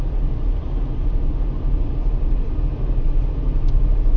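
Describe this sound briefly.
Car driving slowly, heard from inside the cabin: a steady low engine and tyre rumble with a few faint clicks.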